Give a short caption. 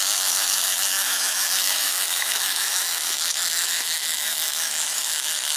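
Wind-up toy fishing game's clockwork mechanism running, a steady whirring rattle of small plastic gears as the pond board turns.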